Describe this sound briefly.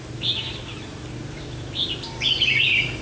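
Red-whiskered bulbuls singing in short, bright phrases, repeated many times with gaps between.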